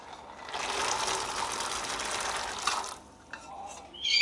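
Soaked peanuts poured into a pot of water, a splashing rush lasting about two and a half seconds. Near the end a bird squawks once, loudly.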